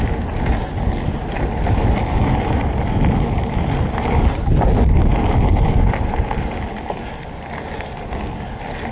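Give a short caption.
Mountain bike rolling fast down a dirt forest single track: steady tyre and trail noise mixed with wind rush on the bike-mounted microphone.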